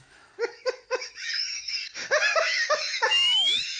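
Bursts of laughter from several people, in rhythmic 'ha-ha' pulses that build up, with a high rising squeal near the end. It is dubbed-in laughter, a laugh track, mocking the reading of the definition.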